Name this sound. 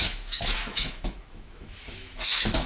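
dog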